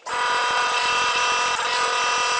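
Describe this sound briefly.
Down-collecting suction machine's blower motor running steadily with a whine, drawing loose down out of an opened jacket through a flexible hose.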